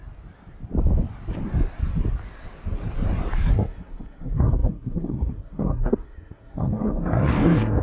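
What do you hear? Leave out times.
Strong gusty wind buffeting the microphone in irregular blasts.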